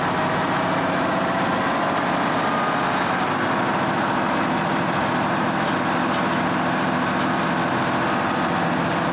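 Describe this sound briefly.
Heavy diesel engine of a Volvo L150H wheel loader running steadily under load.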